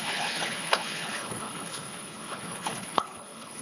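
Pot-denesting unit of a Meyer potting machine running with a steady mechanical noise and a few sharp clicks as fibre pots are separated from the stack and dropped onto the turning carousel. The loudest click comes about three seconds in.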